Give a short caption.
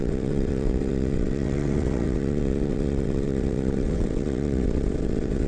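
A 2024 Freedom Fighter 200 EFI motorcycle's engine, with its exhaust baffle removed, running hard at a steady high speed in sixth gear, its pitch holding constant, under wind buffeting the microphone.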